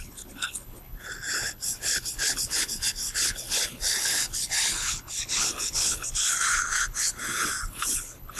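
Knife blade shaving thin layers off a polystyrene-foam model fuselage: a quick run of short scraping strokes, two or three a second, starting about half a second in.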